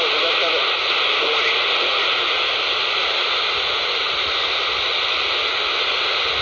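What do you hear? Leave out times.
Steady static hiss from a scanner's speaker, tuned to CB channel 35 (27.355 MHz AM) with no transmission on the channel.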